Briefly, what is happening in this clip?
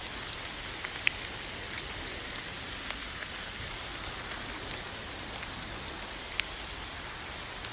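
Steady rain falling, an even hiss with a few single drops ticking out more sharply.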